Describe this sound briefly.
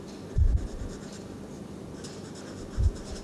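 Felt-tip marker writing on a sheet of paper: faint scratchy strokes.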